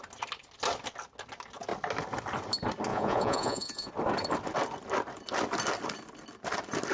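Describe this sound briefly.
Cereal box and its bag being handled and small hard cereal balls poured into a bowl.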